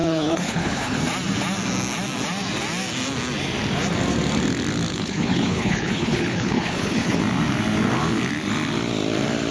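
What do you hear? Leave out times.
Motocross dirt bikes running and revving as they ride round a dirt track. The engine notes rise and fall with throttle and gear changes.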